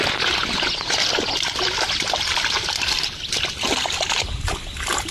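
Water splashing and trickling as a net packed with small live fish is lifted and worked in shallow water, the fish thrashing in the mesh. A dense patter of small splashes that thins out near the end.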